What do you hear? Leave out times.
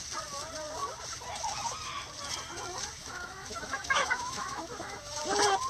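A flock of hens clucking.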